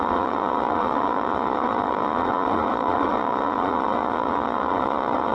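O gauge model GG1 electric locomotive giving a steady whirring hum, with no changes or knocks.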